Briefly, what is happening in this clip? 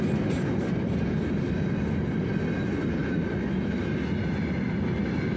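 Freight train of open gondola wagons rolling past close by: a steady rumble of wheels on rail.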